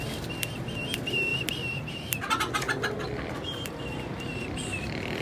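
A pigeon's wings flap in a short, rapid flutter about halfway through. Around it a small bird gives a run of short, high, repeated chirps, and there are a few sharp light clicks.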